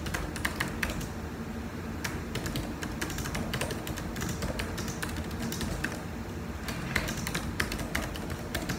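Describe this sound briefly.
Computer keyboard typing: a faint, continuous run of irregular key clicks, over a low steady hum.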